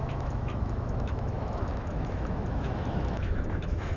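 Yamaha NMAX 155 scooter's single-cylinder engine running as it rides along, mixed with steady wind noise on the microphone.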